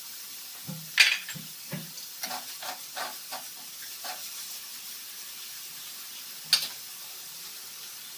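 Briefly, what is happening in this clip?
Kitchen work at a stove: scattered clinks and knocks of utensils and cookware against pots and pans.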